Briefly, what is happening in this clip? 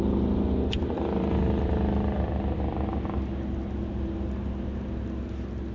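A boat motor running steadily with an even engine-like hum.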